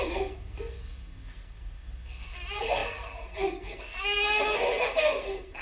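A baby crying in short, broken sobs and whimpers rather than long wails. It eases off after about a second, then builds again in choppy cries about halfway through.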